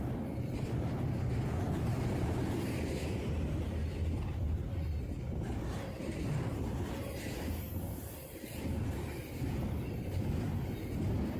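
Double-stack intermodal container train's well cars rolling past at speed close by: a continuous loud rumble and rush with wheels clicking over the rails.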